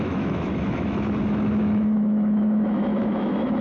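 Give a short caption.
Military jet engines running loud and steady as jets roll and take off.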